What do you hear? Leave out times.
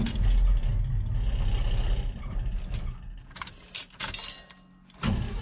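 Engine of a 1978 GM square-body farm truck, heard from inside the cab. It runs steadily.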